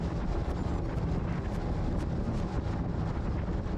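Mercury 25 hp outboard motor running steadily as the skiff runs across the lake, mixed with wind buffeting the microphone and water splashing along the hull.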